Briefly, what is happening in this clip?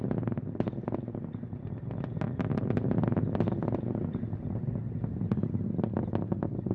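Space Shuttle launch heard from the ground: a deep, continuous rumble from the solid rocket boosters and main engines, with a dense sharp crackling.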